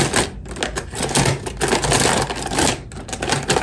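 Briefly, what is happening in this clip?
Plastic pens and markers clattering and clicking as they are rummaged through and sorted by hand, in an irregular run of clicks and rustles.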